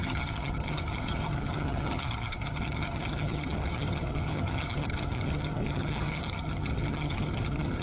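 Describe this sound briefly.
Wind rumbling on an action camera's microphone while riding a road bicycle at speed, with steady road noise from the tyres on tarmac.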